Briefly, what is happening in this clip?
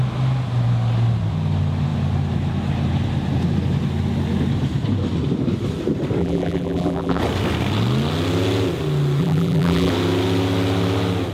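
Airboat engine and propeller running, the pitch rising and falling several times as it revs up and eases off.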